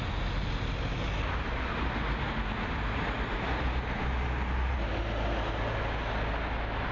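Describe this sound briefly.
Steady low drone of a boat's engine with wind rushing over the microphone, heard over the noise of open water.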